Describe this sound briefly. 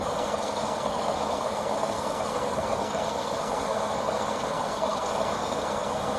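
Diesel locomotive engines running.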